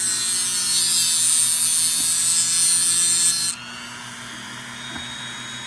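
Dremel rotary tool with a cutting stone running at speed and grinding down a dogface puffer's overgrown dental plates, a loud high-pitched grinding hiss. The grinding stops about three and a half seconds in, leaving a quieter steady hum.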